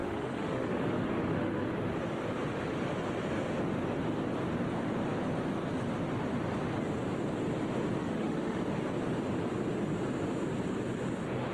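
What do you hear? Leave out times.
Steady roar of many hot-air balloon inflator fans running at once inside a huge hangar.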